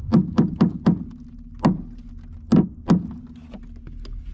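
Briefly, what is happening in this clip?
Hammer tapping a steel chisel-type tool set at an angle against a rusted screw head.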